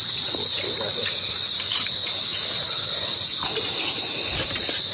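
Steady high-pitched insect drone, with a few faint clicks near the end.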